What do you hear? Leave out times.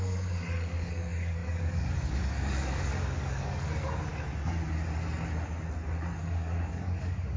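Turbocharged diesel racing trucks running hard past the microphone, a deep engine note with a few faint high falling whistles.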